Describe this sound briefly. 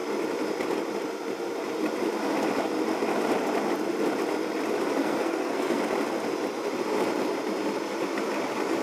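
Car engine and road noise heard inside the cabin, sped up so it has a high whine.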